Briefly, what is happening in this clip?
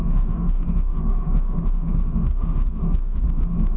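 Steady rumble of a small vehicle riding along a concrete path, with continuous road and wind noise on the camera.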